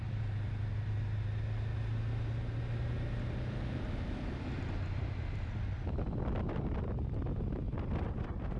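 Motorcycle engine running while riding, with a steady low hum under rushing wind. About six seconds in, gusty wind starts buffeting the microphone over the engine sound.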